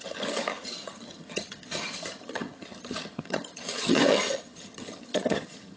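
Hard items clinking and clattering against a plastic carrying case and each other as a refrigerant identifier kit is handled and unpacked, with irregular clicks and rustling; the loudest clatter comes about four seconds in.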